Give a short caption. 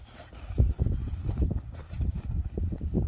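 Boots thudding and crunching in packed snow while climbing a snow pile, over a heavy low rumble. After a short break, a child's voice hums a few sliding 'mm' notes.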